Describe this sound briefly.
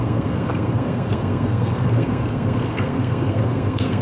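A person chewing and biting into a burger and fries, with soft wet squishing mouth sounds and scattered small clicks and crackles. A steady low hum runs underneath.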